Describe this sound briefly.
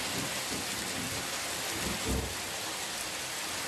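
Heavy rain falling steadily.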